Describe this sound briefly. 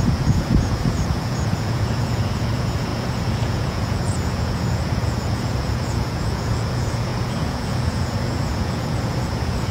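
Steady insect chorus.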